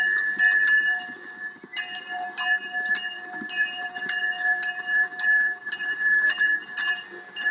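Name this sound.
locomotive bell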